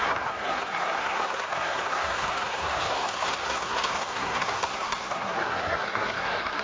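Model train running on the layout's track: a steady, unbroken mechanical noise of motor and wheels.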